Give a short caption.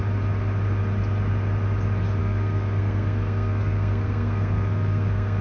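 Steady low hum with a faint hiss and a few faint steady tones above it, unchanging throughout: room tone with no speech.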